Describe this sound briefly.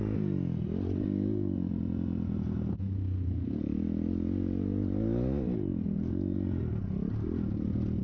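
Thumpstar 140cc pit bike's single-cylinder four-stroke engine being ridden hard, revving up and falling back over and over as the throttle is opened and shut around a dirt track.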